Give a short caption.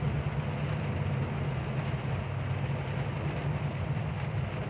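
Heavy truck's engine running steadily at cruising speed, heard from inside the cab, under a steady hiss of rain and wet road.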